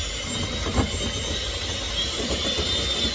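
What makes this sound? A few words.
hand mixer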